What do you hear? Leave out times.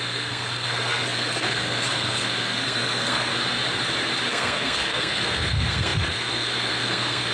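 Steady hiss and low hum of room noise.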